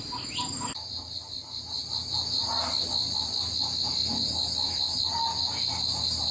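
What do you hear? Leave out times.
Crickets or similar insects trilling steadily at a high pitch.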